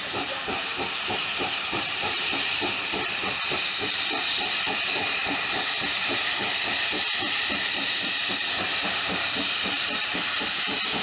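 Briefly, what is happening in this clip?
FS 740 steam locomotive hissing steadily at a standstill.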